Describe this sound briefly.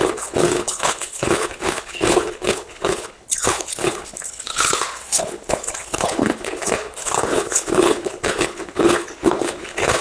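Hard, clear ice sticks bitten and chewed, a quick, continuous run of sharp cracks and crunches with a few brief pauses.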